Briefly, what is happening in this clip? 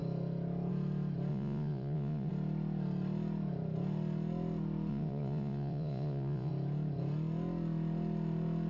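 Off-road vehicle engine running under load, its pitch rising and falling with the throttle.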